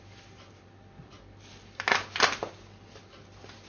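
Light handling noise while seasoning a bowl of minced chicken: a brief cluster of short clicks and rustles about two seconds in, otherwise quiet.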